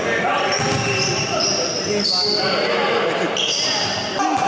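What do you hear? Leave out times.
Live sound of a basketball game in a gymnasium: the ball bouncing on the hardwood floor, sneakers squeaking and players' voices, all echoing in the hall.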